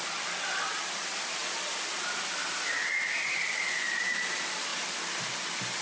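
Steady rushing background noise, with a faint thin high tone drifting in about two and a half seconds in and fading a second and a half later.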